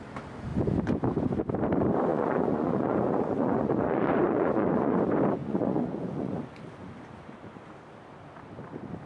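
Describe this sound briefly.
Wind buffeting the camera microphone in irregular gusts.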